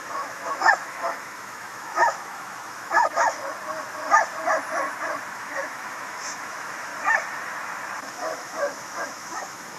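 Two Rottweilers shut in a car, one muzzled and one with its snout taped shut, giving stifled barks in short, irregular bursts, heard through the car's closed windows.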